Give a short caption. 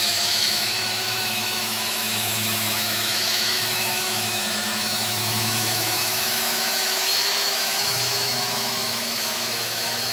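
Electric angle grinder with a sanding disc running steadily while it sands a wooden board, its motor whine wavering slightly in pitch as the disc is pressed and swept across the wood.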